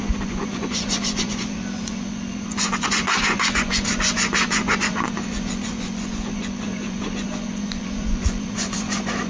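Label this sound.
marker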